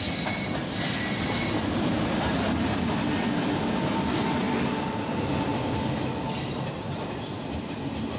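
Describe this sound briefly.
Indian Railways WAP-7 electric locomotive and ICF passenger coaches rolling past close by as the train slows into a station.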